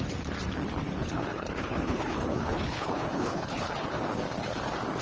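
Steady rushing of wind buffeting the microphone outdoors on a ski hill.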